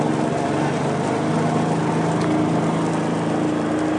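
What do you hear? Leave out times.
Kawasaki Mule utility vehicle's engine running steadily under load while it pushes snow with a front plow blade, heard from the driver's seat.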